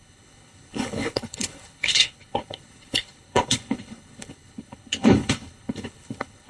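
Steel F-clamp being handled and set over a wooden workpiece: a run of irregular clicks, scrapes and metal-on-wood knocks, with one sharper knock about four and a half seconds in.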